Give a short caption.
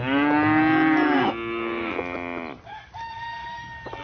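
Cattle mooing: several long, drawn-out moos one after another.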